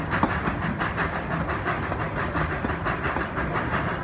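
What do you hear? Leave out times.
Puffing Billy's 1901 NA class 2-6-2 narrow-gauge tank steam locomotive No. 6 running steadily, its exhaust chuffing over the clickety-clack of the carriage wheels on the rails, heard through an open window just behind the engine.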